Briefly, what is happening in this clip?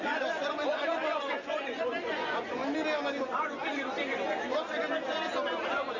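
A crowd of men all talking over one another at close range, a dense, steady babble of voices with no single speaker standing out.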